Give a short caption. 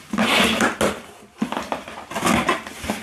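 Cardboard box being opened by hand, with its packaging rustled: irregular bursts of rustling and scraping, broken by a few sharp clicks.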